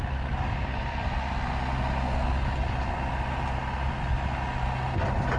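Kubota KX121-3 mini excavator's diesel engine running steadily, with a sharp knock about four and a half seconds in followed by a couple of lighter clanks.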